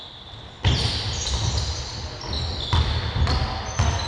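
Basketball bouncing on a hardwood court, with a sharp bounce about a second in and a few more near the end, among short high sneaker squeaks from players moving on the floor.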